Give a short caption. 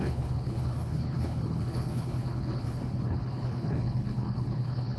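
A wooden box being handled and set down on a wooden bar counter: a few soft knocks and thumps.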